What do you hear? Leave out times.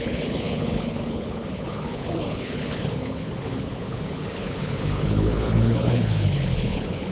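Street traffic heard from a moving motorcycle: engines running.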